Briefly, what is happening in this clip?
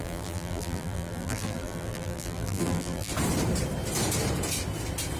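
Steady low engine drone of machinery running.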